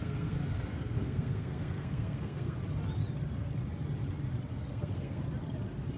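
Steady low rumble of street traffic, with motorbike engines passing close by.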